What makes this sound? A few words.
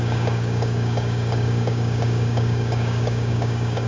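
hum and ticking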